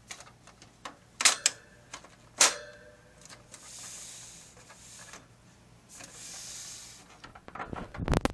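Hollow plastic clicks and knocks of CritterTrail hamster-cage tubes and connectors being handled and pushed into place, with two spells of hissy rubbing midway and a low rumbling thump near the end.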